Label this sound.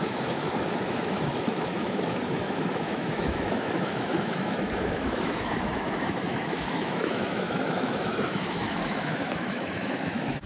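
creek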